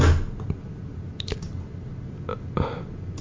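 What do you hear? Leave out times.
Typing on a computer keyboard.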